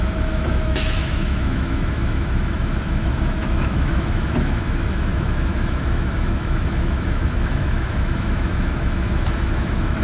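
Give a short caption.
Diesel engines of a Komatsu PC220LC track excavator and a dump truck running steadily as the excavator swings and works.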